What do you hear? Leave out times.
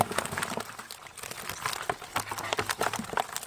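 Wet fish sliding, slapping and knocking against plastic as they are tipped from a bucket into a basin and handled, a dense clatter of small wet clicks. It comes in two spells.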